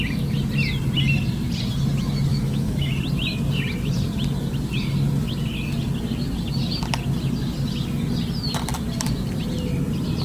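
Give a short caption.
Gambel's quail chicks peeping.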